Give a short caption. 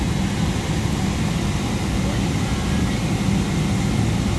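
Jet airliner cabin noise as the plane rolls along the runway: a steady, deep rumble of the engines and wheels.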